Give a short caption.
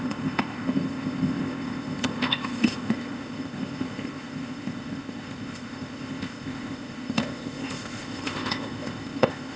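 Metal tube parts and brackets of an IKEA flat-pack frame clicking and clinking as they are handled and screwed together, with scattered knocks and a quick run of clicks a little past the midpoint. A steady low hum runs underneath.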